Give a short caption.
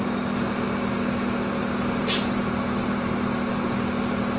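Interior hum of a Solaris Urbino 18 III articulated bus's Euro 6 diesel engine, running steadily with no revving.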